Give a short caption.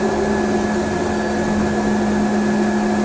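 Inside a trolleybus cabin under way: a steady electrical hum with a high whine over it, and a fainter motor whine that slowly rises and falls in pitch.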